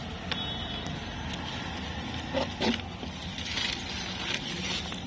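Hand rummaging through wood-pellet bedding and hay in a cardboard hamster box: rustling and scattered clicks, with two louder knocks about halfway through, over a steady low background hum.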